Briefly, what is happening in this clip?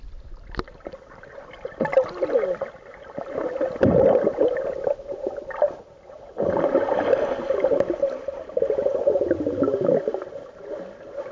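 Underwater sound.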